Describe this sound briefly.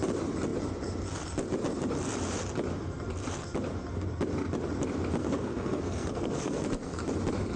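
A continuous barrage of aerial fireworks: dense rapid bangs and crackling shells with no break, swelling into brighter crackle a few times.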